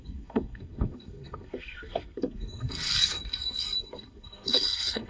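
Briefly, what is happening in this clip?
Water slapping against a plastic kayak hull, with scattered knocks and clicks of gear on the boat.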